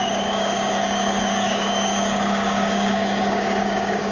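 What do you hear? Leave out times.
Metal lathe running steadily while a cutting tool works the spinning metal workpiece, throwing off curled swarf.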